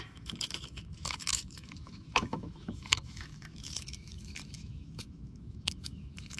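Fishing tackle being handled: irregular light clicks, rattles and scrapes, with two sharper clicks about two and a half and three seconds in.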